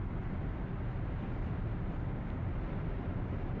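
Steady road and engine noise of a car moving along a highway, heard from inside the cabin.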